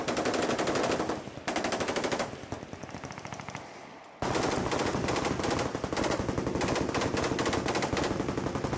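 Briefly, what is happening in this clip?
Several machine guns firing bursts of fully automatic fire, overlapping one another.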